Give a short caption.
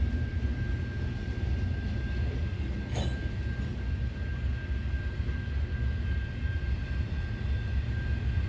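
Canadian National double-stack container train cars rolling past on the rails.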